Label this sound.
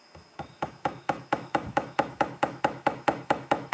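wood tapping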